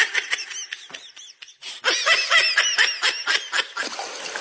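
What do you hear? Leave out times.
A person laughing in a quick run of short pulses.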